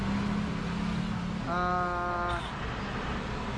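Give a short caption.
Road traffic rumbling steadily as a vehicle engine runs past.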